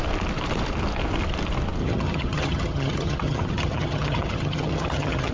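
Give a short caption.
Bicycle tyres rolling over loose gravel: a steady low rumble sprinkled with crunches and small clicks of stones.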